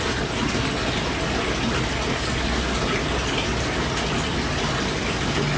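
Steady rush of water and bubbling from a large aquarium's aeration and water circulation, unchanging throughout.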